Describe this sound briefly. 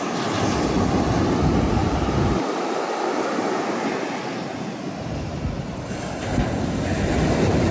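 Ocean surf washing onto a beach, swelling and easing, with wind gusting over the microphone.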